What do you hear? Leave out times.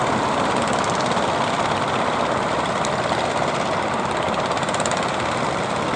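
Steady drone of fishing boats' engines out on the water, blended with the rush of sea and wind.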